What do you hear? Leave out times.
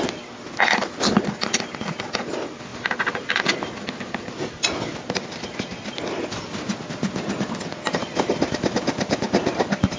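Scattered light clicks, taps and scrapes of hands and small metal parts being handled at a DoAll milling machine's gearbox head, with a few sharper knocks.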